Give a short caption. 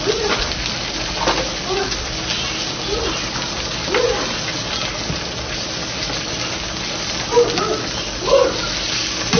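Chicken breasts sizzling in oil in a nonstick frying pan while a large pot of pasta boils.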